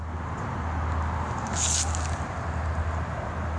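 Steady low outdoor rumble, with one short rustle or crackle about two seconds in.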